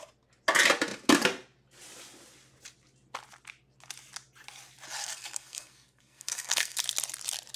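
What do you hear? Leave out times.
Plastic wrapping and foil hockey-card packs crinkling and tearing as they are opened, in irregular bursts with short pauses.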